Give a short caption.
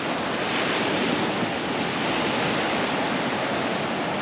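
Ocean surf: small waves breaking and washing up a sandy beach, a steady rushing that swells now and then as a wave breaks.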